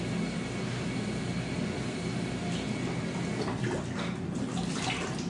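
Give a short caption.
Kitchen sink tap running as mushrooms are rinsed under the stream, with a few light knocks and clatters.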